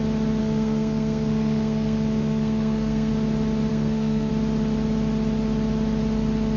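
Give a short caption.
Steady machine hum with several constant tones over a hiss, unchanging throughout. It does not rise or fall as the aircraft in the picture pass.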